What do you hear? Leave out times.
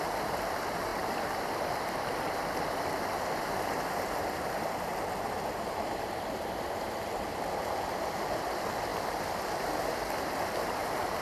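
Shallow, rocky mountain stream running over stones in small cascades: a steady, unbroken rush of water.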